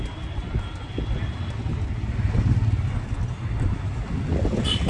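Auto-rickshaw engine running with road noise as it drives along, and a horn toots briefly near the end.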